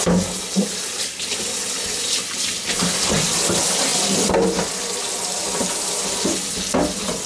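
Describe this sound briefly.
Kitchen tap running steadily into a stainless steel sink while a colander and dishes are scrubbed and rinsed, with a few sharp knocks as they are handled.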